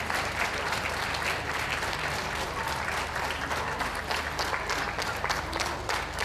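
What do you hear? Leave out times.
Ringside audience applauding steadily.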